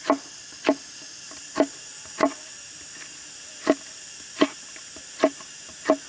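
Cleaver slicing a red bell pepper into strips on a wooden cutting board: about ten sharp knocks of the blade on the board, one every half second or so, with a short pause in the middle.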